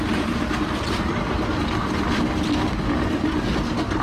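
Steady traffic noise of motor vehicles running close by, with a continuous low engine hum.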